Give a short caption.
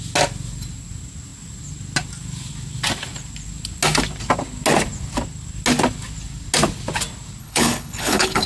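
A blade chopping.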